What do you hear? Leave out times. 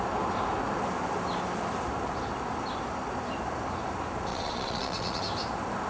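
Garden ambience.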